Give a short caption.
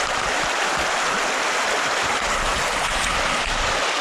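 Steady rushing of a shallow river running over a gravel bed.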